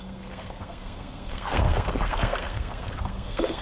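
Water splashing and sloshing at the surface, starting about one and a half seconds in and lasting around a second and a half, as a hooked common carp is drawn in toward the landing net in shallow river water.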